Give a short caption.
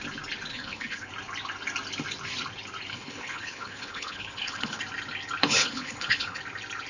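Kitchen knife cutting lemon wedges on a plastic cutting board: scattered sharp knocks of the blade on the board, about eight in all, over a steady sound of running water.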